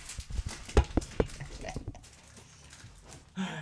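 Handling noise right at the microphone: a run of irregular knocks and rustles as a hand and a pillow brush against the camera, followed near the end by a short breathy laugh.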